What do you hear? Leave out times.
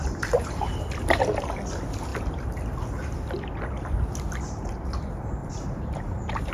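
Kayak paddle strokes in calm water: small, irregular splashes and drips off the paddle blades over a low steady rumble.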